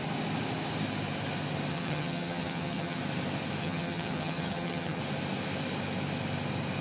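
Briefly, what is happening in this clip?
Piper Archer II's four-cylinder Lycoming engine and propeller droning steadily, heard inside the cabin over a broad rush of air.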